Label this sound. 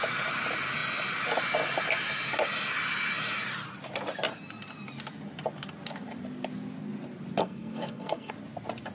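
heat gun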